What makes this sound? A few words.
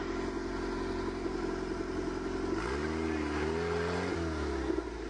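buggy engine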